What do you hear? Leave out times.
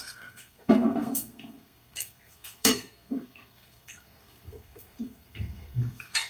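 Metal chopsticks and spoons clinking and tapping against bowls and plates at a meal: many short, irregular clicks.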